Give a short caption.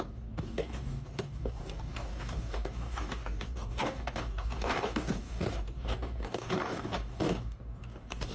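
Black Labrador tearing at and pawing a cardboard box.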